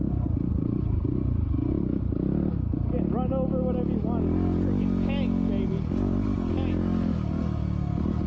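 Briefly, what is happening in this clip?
Yamaha WR250R's single-cylinder four-stroke engine working up a rocky trail, its revs rising and falling constantly with the throttle and gear changes.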